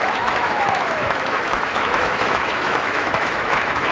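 Studio audience applauding, a dense steady patter of many hands clapping.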